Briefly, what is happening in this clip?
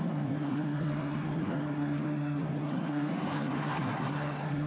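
Caterpillar 535D log skidder's diesel engine running steadily under way with a constant low drone.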